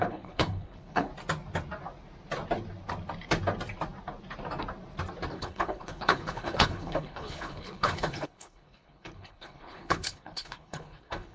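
Irregular small metallic clicks and knocks of a screwdriver, wrench and carburetor parts being handled and fitted back together on a small four-stroke generator engine that is not running. Under them is a faint low hum that stops about eight seconds in.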